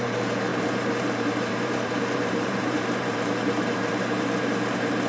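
Enco metal lathe running steadily with the power feed engaged, taking a turning cut on a steel bar at a feed of 7 thousandths per revolution. It makes an even hum with a few held tones from the motor and gearing.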